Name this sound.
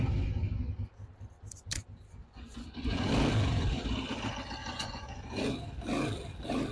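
motorcycle engine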